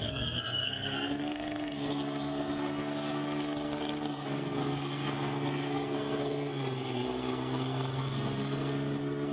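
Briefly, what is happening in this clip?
Drag-racing engines of a Mitsubishi Lancer Evolution III and a turbo-diesel pickup running hard.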